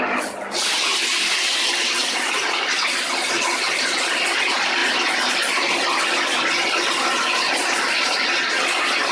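Water spraying in a steady hiss from a handheld bidet shower head into a bowl, the shower fed by a small submersible pump in a bucket. The spray starts about half a second in after a brief dip, with a faint steady hum underneath.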